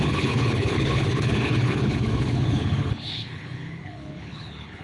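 A nearby motor vehicle engine running with a low, rapidly pulsing rumble that cuts off suddenly about three seconds in. A few faint bird chirps follow.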